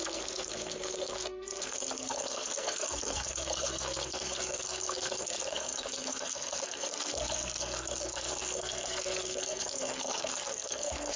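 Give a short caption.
Water pouring from metal pipe spouts into a stone trough, a steady splashing stream.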